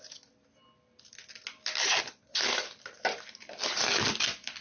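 Plastic wrapping crinkling and rustling in a series of irregular bursts, starting about a second in, as it is handled and pulled off a USB hard-drive dock.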